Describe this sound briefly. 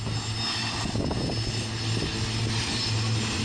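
Loaded double-stack container well cars of a freight train rolling past: a steady low rumble with many short knocks of the wheels on the rails.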